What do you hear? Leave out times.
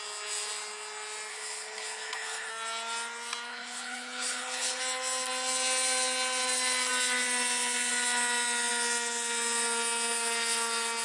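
Two-stroke .40-size glow engine of a radio-controlled high-wing trainer plane.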